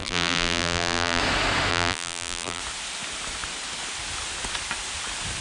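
Mountain stream running, a steady rush of water that drops suddenly to a softer level about one and a half seconds in, with faint footsteps on a gravel trail after that.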